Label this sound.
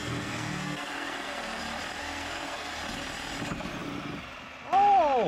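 power tool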